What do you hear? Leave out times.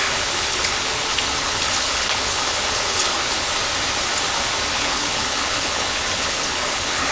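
Onion pakoda fritters deep-frying in hot oil in a wok: a steady sizzle with a few small pops.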